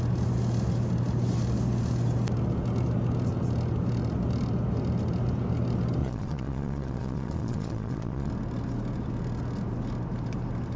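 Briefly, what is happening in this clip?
Steady in-flight cabin noise of an Airbus A350 airliner.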